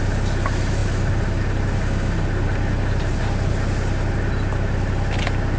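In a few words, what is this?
vehicle engine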